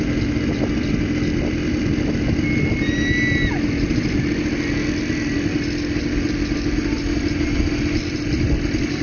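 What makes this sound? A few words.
ATV engine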